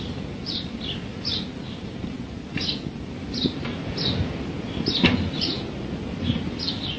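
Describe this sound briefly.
A small bird chirping repeatedly.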